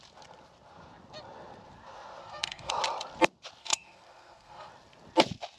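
Snow geese honking, broken by a few sharp cracks, the loudest one near the end.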